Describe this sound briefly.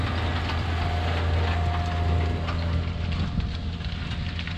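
Challenger MT635B tractor's Sisu 7.4-litre six-cylinder diesel running steadily under load while it pulls a nitrogen side-dress applicator through a field.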